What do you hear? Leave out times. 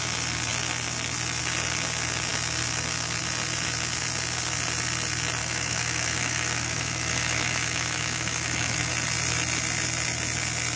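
TIG welding arc on aluminum sheet, a steady hiss over a low hum, run at high power along a seam already fused without filler.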